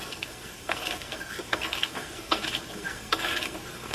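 Main tuning knob and dial drive of a Heathkit GR-64 shortwave receiver being turned by hand, giving faint irregular clicks and scrapes in small clusters. Under them is only a faint low hum: no station comes through, even with the volume turned all the way up.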